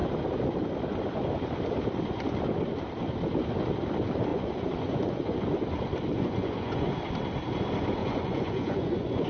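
Tractor diesel engine running steadily at low revs.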